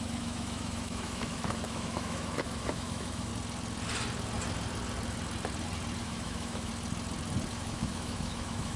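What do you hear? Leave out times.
Suzuki Alto Works RS/Z's 660 cc turbocharged three-cylinder engine idling.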